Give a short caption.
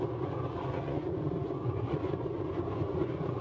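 A 300 kW waste-oil burner firing into a steel drum furnace: a steady, loud rushing noise of the oil flame.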